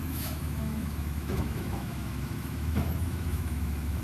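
Recycling truck engine running steadily in a low rumble, with a few short knocks.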